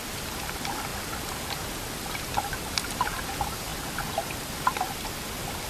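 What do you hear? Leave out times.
Underwater sound picked up by a submerged camera: a steady hiss with scattered sharp clicks and short bubbly gurgles of moving water.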